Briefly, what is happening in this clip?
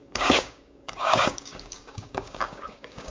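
A trading-card pack being pulled out of a cardboard box and handled: cardboard rubbing and scraping.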